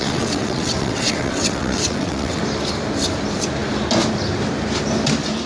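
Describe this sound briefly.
A large knife cutting and peeling the flesh of a shark carcass: irregular small clicks and scrapes.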